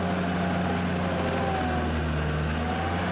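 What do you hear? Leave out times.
Case 85XT skid steer's four-cylinder Cummins diesel running hard as the loader drives and pushes into a dirt pile.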